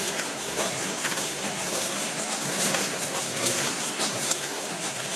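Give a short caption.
Automatic cartoning machine for injection ampoules running: a steady mechanical clatter sprinkled with many small, irregular clicks.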